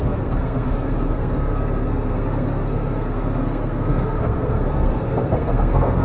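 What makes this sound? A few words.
truck engine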